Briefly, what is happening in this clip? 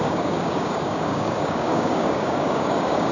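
Steady wash of choppy sea waves breaking against a breakwater, with some wind on the microphone.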